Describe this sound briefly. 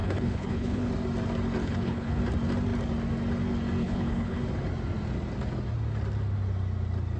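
A vehicle engine running as it drives along a gravel track.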